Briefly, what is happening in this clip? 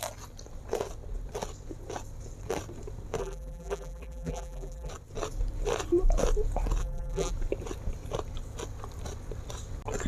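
Close-miked biting and chewing of crunchy raw bitter melon: several sharp crunches among wet chewing and mouth clicks.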